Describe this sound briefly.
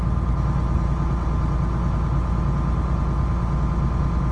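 Hyundai compact excavator's diesel engine running steadily.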